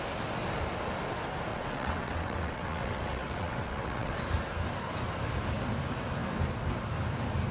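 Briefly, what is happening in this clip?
Running noise heard inside a Tatra T4D tram on the move.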